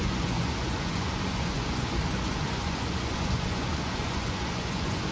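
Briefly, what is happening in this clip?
Torrential rain pouring steadily onto a flooded road, with a couple of short low rumbles.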